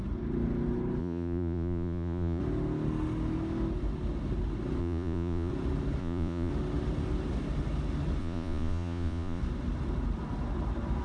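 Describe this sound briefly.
Car engine under hard driving on a racetrack, heard from inside the cabin.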